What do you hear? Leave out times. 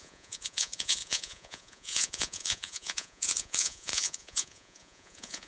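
Dry twigs snapping and rustling as kindling is broken by hand and stacked on stones for a fire.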